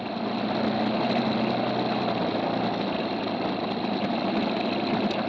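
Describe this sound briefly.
KTM 640's single-cylinder four-stroke engine running as the bike rides a dirt trail, with noise from the knobby tyres on gravel and stones.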